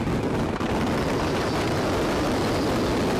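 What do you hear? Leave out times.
A dense barrage of fireworks going off all at once, the explosions merging into one continuous roar so loud that it overloads the microphone.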